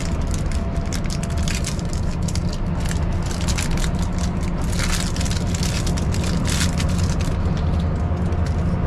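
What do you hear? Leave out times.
Volvo FH540 truck's six-cylinder diesel running steadily at highway cruise, with a constant low drone of engine and road noise.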